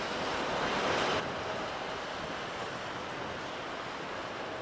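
Strong wind buffeting the microphone over choppy sea and waves, a steady rushing noise with a low rumble. It is louder for the first second and a half, then drops suddenly to a steady level.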